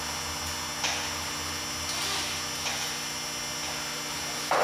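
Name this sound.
mains hum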